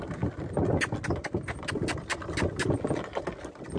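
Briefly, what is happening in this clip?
A mule's hooves clip-clopping on a dirt track while the wooden cart it pulls knocks and rattles behind it, the harness chains jingling.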